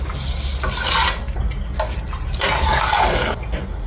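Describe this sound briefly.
Metal slotted spoon stirring rice and tomato sauce in an aluminium pot: a scraping stir broken by sharp knocks of metal on the pot.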